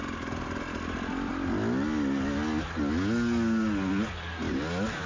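Enduro dirt bike engine revving hard under load on a steep climb, the revs rising and falling with the throttle. Held high for about a second past the middle, then a short blip near the end.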